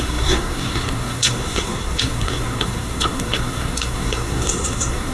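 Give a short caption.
A person chewing food, faint and close: irregular small wet clicks and smacks from the mouth.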